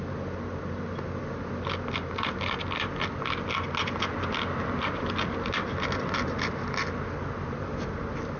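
A rounded stone abrader scraped in short strokes along the edge of a knapped stone biface, grinding the edge to prepare it for the next flake removals. The strokes start about one and a half seconds in at a few a second, stop a little past halfway, then come back as a quicker run near the end.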